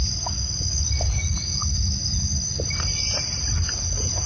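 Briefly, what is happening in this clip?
Insects chirring steadily in a high, continuous tone.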